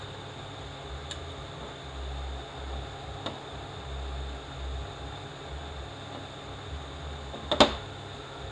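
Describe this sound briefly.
Light metallic clicks and clinks of small transmission pump parts being handled and set down on a steel workbench.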